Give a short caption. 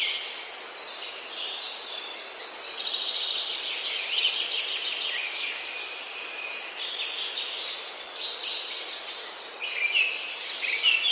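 Songbirds singing: rapid, high trilled phrases one after another.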